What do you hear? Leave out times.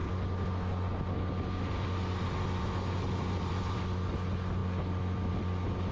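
Small outboard motor pushing an 8-foot jon boat at a steady cruising speed: a constant low drone that holds one pitch.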